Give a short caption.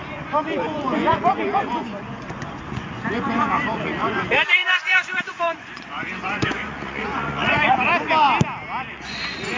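Overlapping shouts and chatter of footballers calling to each other during play, with a couple of sharp knocks.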